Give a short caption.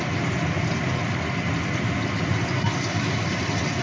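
Steady rushing noise of a gas stove burner under a pot of chicken boiling in turmeric-spiced broth.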